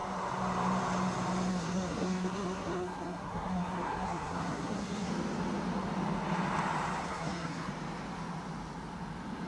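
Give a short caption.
Road traffic: cars passing one after another, each swelling up and fading away, about three in quick succession, over a steady low hum.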